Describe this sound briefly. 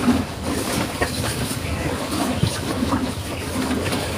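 Cattle tearing at and chewing cut grass in a feed trough: irregular rustling and crunching.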